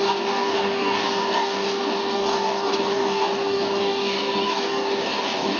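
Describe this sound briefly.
KFQ paper slitter-rewinder running, cutting paperboard into narrow rolls as they wind. A loud, steady whirring with a constant hum from its motors and suction blower.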